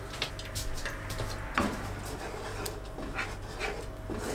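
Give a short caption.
Wooden spatula stirring and scraping a thick white sauce in a frying pan: irregular scrapes, taps against the pan and sticky squelches as the sauce is worked, over a low steady hum.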